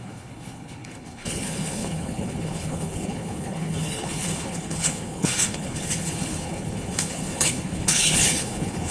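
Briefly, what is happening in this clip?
Steady hum of an industrial rotating-deck bread oven, with a scatter of short hissing and clattering noises through the first two-thirds.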